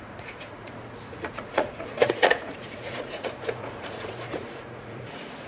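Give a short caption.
Small parts of a car instrument cluster being handled and fitted together: a string of light clicks and taps.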